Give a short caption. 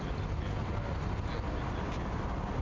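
Steady low rumble of street traffic at a city intersection, with faint voices in the background.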